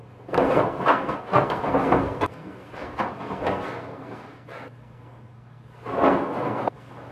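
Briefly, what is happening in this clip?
A cotton bed sheet being shaken, flapped and bunched by hand: repeated swishing, rustling bursts of cloth, with pauses between them.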